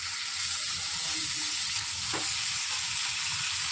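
Paneer cubes sizzling in foaming melted butter in a frying pan: a steady frying hiss, with one light knock about two seconds in as pieces are set down.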